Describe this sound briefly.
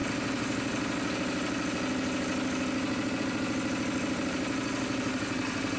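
Honda 5.5 hp small engine running steadily at idle on HHO gas and rubbing-alcohol vapour, with a rapid even firing beat.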